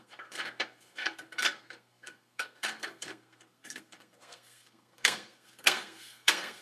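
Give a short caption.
Aluminium side panels of a Case Labs Merlin SM8 computer case being handled and fitted: scattered knocks and clacks of the panel against the case frame, with rubbing and scraping.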